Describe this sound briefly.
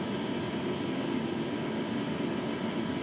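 Hand hammer blows ringing out on a handled tool held against hot steel on an anvil, in quick groups of three to five strikes with pauses between. Under them a forging press's machinery drones steadily, heard alone before the first blow and after the last.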